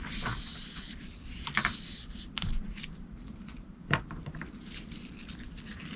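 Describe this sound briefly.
Nitrile-gloved hands handling a hydraulic brake hose and its small fittings: faint, intermittent rubbing and rustling with a few light clicks.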